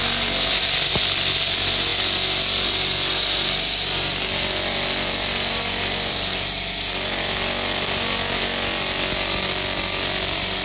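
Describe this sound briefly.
Handheld pulsed laser cleaner (LightWave 300GM) running its beam across a metal surface to matte it: a steady hiss with a low machine hum underneath.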